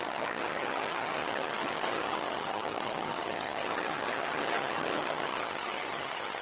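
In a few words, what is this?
ocean waves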